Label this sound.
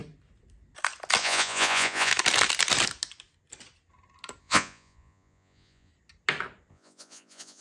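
plastic bag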